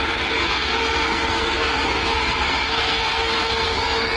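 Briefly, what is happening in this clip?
Jet engines of an Airbus A350 airliner running steadily as it rolls along the runway: an even rush with a steady hum and whine.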